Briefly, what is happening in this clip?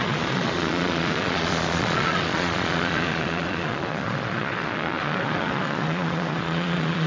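Steady outdoor engine and traffic noise, a continuous rumble that swells and eases a little.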